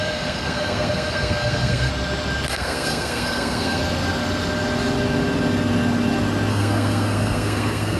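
Sydney Trains Tangara electric train, set T50, running into the platform, with a steady electrical whine over a low rumble that grows louder as the carriages draw alongside. One sharp click sounds about three seconds in.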